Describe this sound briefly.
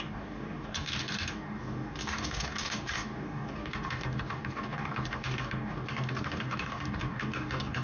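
Mechanical keyboard keys being typed on in several bursts of rapid clicks, with a PC fan humming steadily underneath.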